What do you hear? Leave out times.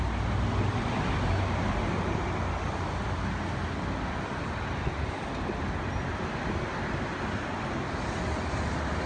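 Steady outdoor rumble of city road traffic mixed with distant jet-engine noise from the airport.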